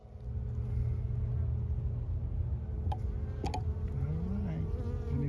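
Honey bees buzzing close over the open hive's frames, with single bees rising and falling in pitch as they fly past the microphone. A few sharp clicks come in the second half.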